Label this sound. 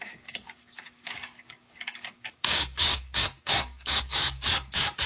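aerosol spray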